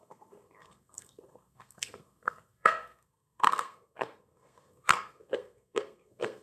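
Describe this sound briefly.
Close-miked biting and chewing of a white lump of edible chalk: irregular dry crunches and snaps, with quieter chewing between bites.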